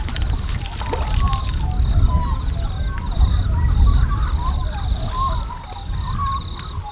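Wind rumbling on the microphone over many short, chattering bird calls, with a steady high pulsing trill running under them and a few small handling clicks near the start.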